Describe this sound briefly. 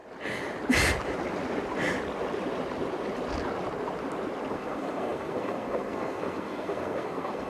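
Spring water running steadily over rocks, a continuous rushing sound.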